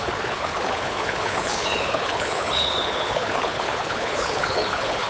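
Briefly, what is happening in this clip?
Shallow water flowing and rippling steadily. Many short, high chirps from birds are scattered throughout.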